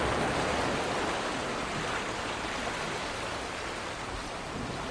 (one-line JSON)
{"title": "牛角聚落, Nangan Township - Sound wave", "date": "2014-10-14 16:45:00", "description": "Sound wave, On the rocky coast\nZoom H6 +Rode NT4", "latitude": "26.17", "longitude": "119.95", "altitude": "11", "timezone": "Asia/Taipei"}